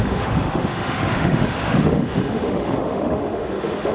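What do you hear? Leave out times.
Radio-control Seagull Edge 540 model plane's 26cc petrol engine and propeller running in flight, the engine note shifting in pitch as the plane manoeuvres.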